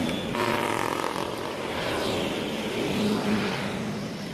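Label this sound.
vehicle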